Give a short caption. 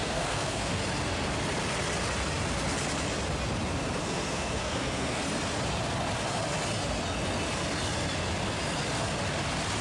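Freight train of enclosed autorack cars rolling past: a steady rumble and clatter of steel wheels on the rails, with faint high squeals from the wheels.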